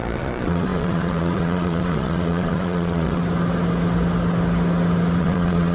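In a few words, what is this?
machine hum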